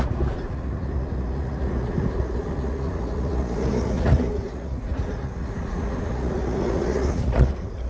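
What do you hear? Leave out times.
Mountain bike rolling fast down a concrete path: a steady rush of tyre and wind noise with a wavering hum, broken by a few sharp knocks as the bike hits bumps and joints in the concrete.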